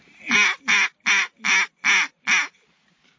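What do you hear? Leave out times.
A mallard duck call blown by a hunter.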